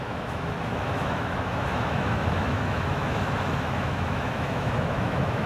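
Steady rushing roar of wind and big breaking ocean surf.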